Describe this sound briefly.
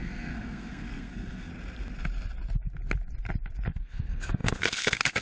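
Wind rushing over a helmet-mounted action camera and a snowboard sliding over groomed snow at speed.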